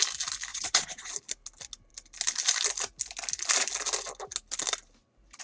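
Foil wrapper of a Bowman's Best baseball card pack torn open and crinkled as the cards are slid out, in two bursts of crackling.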